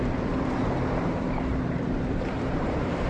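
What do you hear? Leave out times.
Steady outdoor noise of water and wind at the shoreline.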